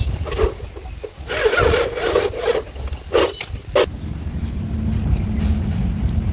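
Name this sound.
electric drill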